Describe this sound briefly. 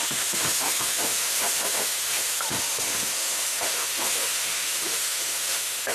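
Onion, celery and pepper sizzling in hot oil and curry paste in a pot, with a silicone spatula scraping and knocking against the pot as it is stirred.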